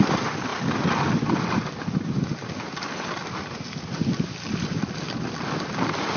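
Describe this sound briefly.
Wind rushing over a phone microphone carried by a moving skier, with the hiss and scrape of skis on packed snow swelling now and then.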